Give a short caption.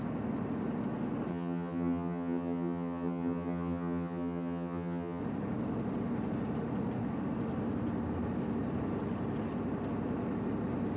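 Steady cabin sound of a 2010 MCI D4500CL highway coach cruising at freeway speed: its Cummins ISM diesel engine running evenly under a constant hum of road and tyre noise, heard from inside the bus.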